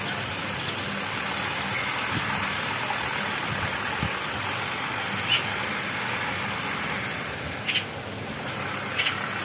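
Universal 640 tractor's diesel engine running steadily at a distance under ploughing load, with three short sharp clicks in the second half.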